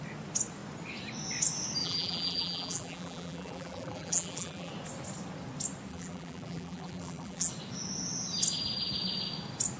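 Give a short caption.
Bird-chirp nature ambience: sharp high chirps and a short buzzy trill.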